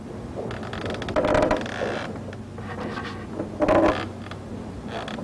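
Intermittent mechanical creaks and clatter, with two louder squealing creaks, one about a second in and one about three and a half seconds in.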